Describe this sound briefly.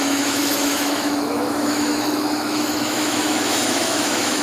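Engine and road noise heard inside the cabin of a moving passenger vehicle.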